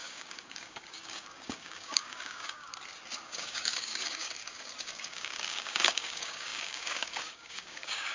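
A hand rummaging through polystyrene foam packing peanuts in a cardboard box: continuous rustling with many small clicks, and a sharper click about six seconds in.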